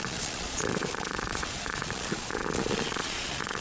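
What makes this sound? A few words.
cat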